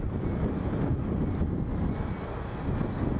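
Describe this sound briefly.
Wind rushing over a motorcycle-mounted microphone while riding at road speed, with the motorcycle's engine and tyre noise running steadily underneath.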